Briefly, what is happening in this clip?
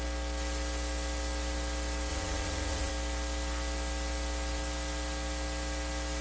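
Steady electrical mains hum with a ladder of higher buzzing overtones and a hiss underneath.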